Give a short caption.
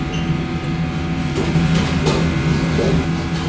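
Restaurant room tone: a steady low hum from fans or kitchen equipment.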